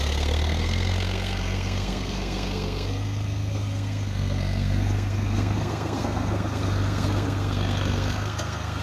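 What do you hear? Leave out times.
Diesel engine of a Komatsu D30P crawler bulldozer working under changing load.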